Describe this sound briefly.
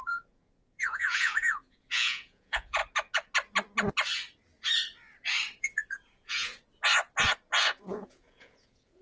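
Alexandrine parakeets (Pahari parrots) giving loud, harsh screeching calls in runs of short squawks separated by brief pauses.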